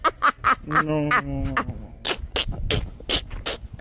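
A person making quick mouth clicks and pops, about five a second, with a short hummed note about a second in, in the manner of beatboxing.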